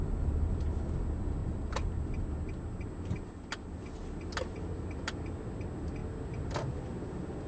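A car driving slowly, heard from inside the cabin through a dashcam's microphone: a steady low road and engine rumble with a faint high-pitched whine. A turn signal ticks for about two seconds, about three ticks a second, and a few sharp clicks or knocks come from the cabin.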